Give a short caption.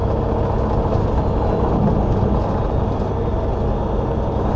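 Semi-truck's diesel engine and road noise at highway speed.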